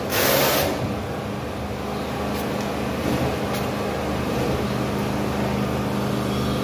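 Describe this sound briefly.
A steady engine or machine hum.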